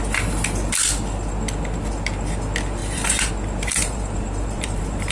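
Metal slide of a Glock 17 gas-blowback gel blaster being fitted back onto its frame: a sharp metallic click at the start, another about half a second in, and two lighter clicks later as the slide and parts are seated and handled.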